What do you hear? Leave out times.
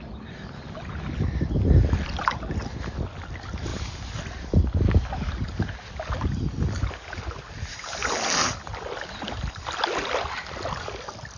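Water sloshing and splashing, irregular and uneven, as someone wades in a slow river, with low buffeting on the microphone.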